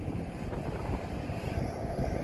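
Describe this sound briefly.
Jet airliner taking off: its engines at take-off power, the noise swelling as it accelerates down the runway and climbs away, with a high whine slowly falling in pitch.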